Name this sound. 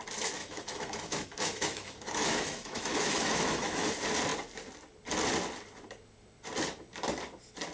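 bag rustling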